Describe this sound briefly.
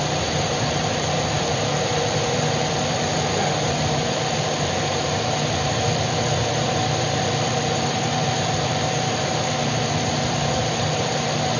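Electric pedestal fan running steadily: a constant whirring rush with a low hum and a steady higher-pitched whine.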